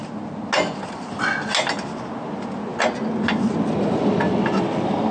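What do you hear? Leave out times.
Steel mower-deck linkage parts clanking and clinking against each other as they are worked into place by hand under a compact tractor: a few separate sharp metal knocks.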